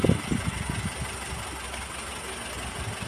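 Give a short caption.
Transit concrete mixer truck's diesel engine running steadily at idle in the distance, with irregular low thumps over it.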